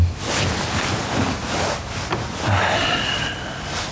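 Soft breathing and nasal exhales from a cuddling couple, with two louder breathy bursts: one at the start and one about two and a half seconds in.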